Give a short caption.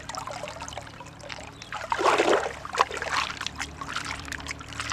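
Stream water sloshing and trickling as a clam shell full of pearls is dipped and swirled in a shallow stream to rinse them, in irregular repeated surges of splashing.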